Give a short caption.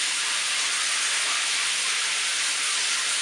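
Shower running, its water spray making a steady high hiss.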